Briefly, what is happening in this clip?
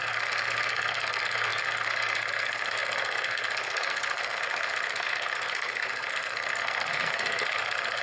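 Scratch-built model vertical steam engine running steadily: a fast, even chuff and hiss of steam from its small cylinder.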